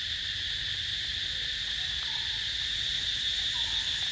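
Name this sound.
insects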